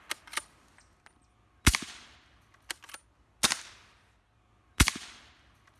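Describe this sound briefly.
Suppressed Remington 700 in .308 Winchester firing 225-grain subsonic handloads through an AAC 762-SDN-6 silencer.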